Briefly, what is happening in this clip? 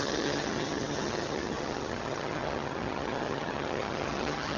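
Sea waves washing and breaking against a rock ledge, the wash swelling and easing, with wind buffeting the microphone.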